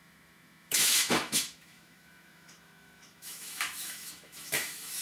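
Knocks and clatter from a home-made robot arm swinging a plastic baby bottle on its gripper: a quick run of three loud knocks about a second in, then softer knocks and one sharp knock near the end, over a faint steady hum.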